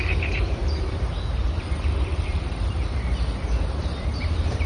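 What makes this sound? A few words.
birds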